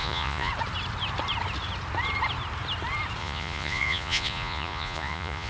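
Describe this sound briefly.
Mallard ducklings peeping: a steady run of short high chirps, some quickly falling and some arched, over a steady low hum.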